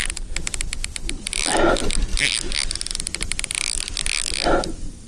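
Baitcasting reel clicking in fast, uneven ticks under the pull of a heavy hooked fish, with two short rushing noises about two seconds in and again near the end.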